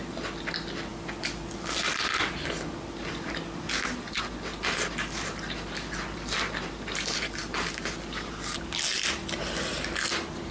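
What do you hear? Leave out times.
Biting into and chewing sweet corn on the cob (chodang corn), crisp kernels crunching in a string of separate bites.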